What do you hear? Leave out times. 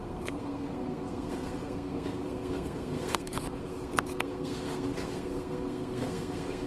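Soft scuffling, licking and mouthing sounds of an adult dog and a puppy playing on a fleece mat, with scattered small clicks.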